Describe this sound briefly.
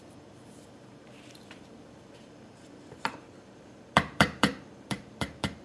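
Claw hammer tapping a blunted nail used as a punch, driving the firing pin retainer out of a Type 81 rifle bolt, metal on metal. A quick run of about twenty light strikes.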